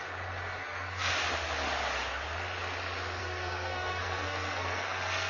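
TimberPro TB630 forestry machine's diesel engine running steadily, with a sudden loud burst of chipping noise a little under a second in as the Risley mulching head bites into a tree. The engine pitch sags under the load for about a second, then the machine runs on steadily.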